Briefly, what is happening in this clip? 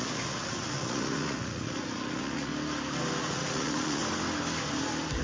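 ATV engine running as it is ridden through muddy water, its pitch rising and falling with the throttle.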